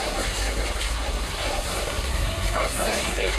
alassio, via giovanni batista, weekly market
atmosphere on the weekly market in the morning time
soundmap international: social ambiences/ listen to the people in & outdoor topographic field recordings
25 July, ~18:00